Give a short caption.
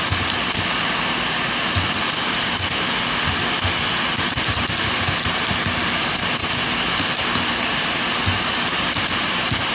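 Typing on a computer keyboard.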